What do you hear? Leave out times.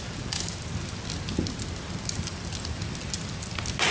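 Wood logs burning in an open fireplace: a steady low rush of flame with scattered sharp crackles and pops from the wood.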